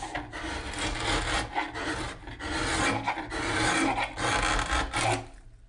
Umeå. Violin makers workshop.
Planing the wood (spruce). Binaural mics.